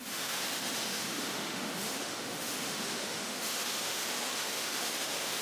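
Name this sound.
water spray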